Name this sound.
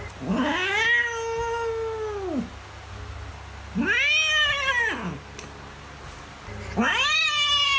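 cat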